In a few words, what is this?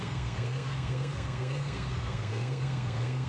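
tractor engine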